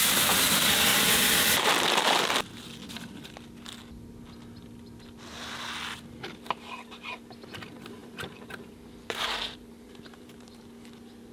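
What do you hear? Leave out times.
Food-prep sounds of clicks, knocks and scrapes on a wooden cutting board.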